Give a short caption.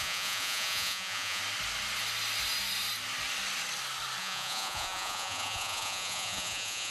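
Angle grinder with a thin cut-off disc scoring a groove across a hardened steel jigsaw blade held in a vise, a loud continuous grinding hiss.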